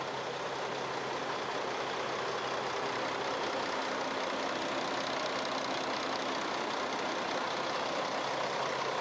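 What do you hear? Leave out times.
Intercity coach's diesel engine idling.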